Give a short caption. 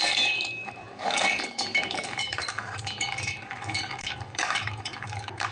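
Soaked chickpeas poured from a plate into a stainless-steel mixer-grinder jar, rattling and clinking against the steel, with a ringing tone after the clinks.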